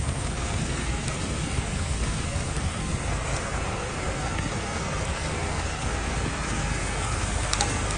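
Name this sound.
rain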